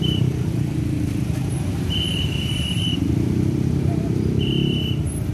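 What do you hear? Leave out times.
Many motorcycle and car engines idling together in a packed queue of traffic, a steady low rumble.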